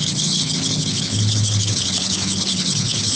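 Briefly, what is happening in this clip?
Hand sanding of ice-cream-stick wood: sandpaper rubbing back and forth along a carved wooden keris blade, a scratchy hiss broken by a few short pauses.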